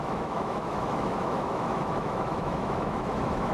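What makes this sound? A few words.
car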